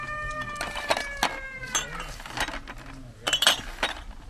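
A goat kid bleats once, a long high call of about two seconds. Tea glasses clink against each other and the tray, the loudest clinks coming near the end.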